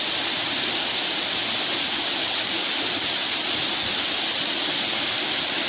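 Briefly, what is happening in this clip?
Steady rushing of a small mountain waterfall spilling over rocks.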